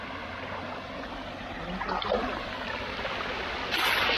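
Creek water running steadily, with a louder burst of splashing near the end.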